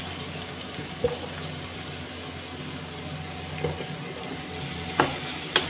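Chopped onions sizzling in hot mustard oil in a pan, being lightly fried so they stay a little crunchy. A spatula stirs them, with a couple of sharp clicks against the pan about four and a half seconds in.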